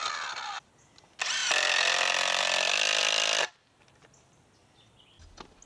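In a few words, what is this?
power tools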